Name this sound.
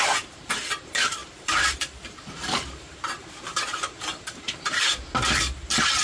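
trowel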